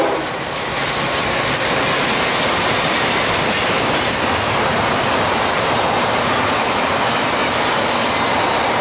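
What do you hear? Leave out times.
Westbound Norfolk Southern double-stack intermodal train led by GE ES40DC and Dash9-40CW locomotives.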